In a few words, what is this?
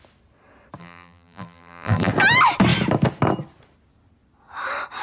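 woman crying out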